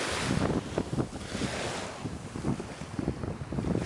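Small sea waves washing in at the shoreline, with wind buffeting the microphone in irregular gusts.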